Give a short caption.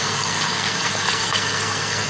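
A steady, low mechanical hum with a few faint clicks.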